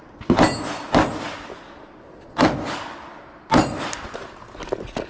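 Five pistol shots fired through the glass port of a ballistic shield. The first two come in quick succession, then three more follow more than a second apart, each dying away quickly.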